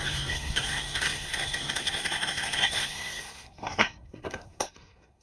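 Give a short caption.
Dremel rotary tool with a small wire-brush attachment running against a rusty antique key, scrubbing off rust and scale.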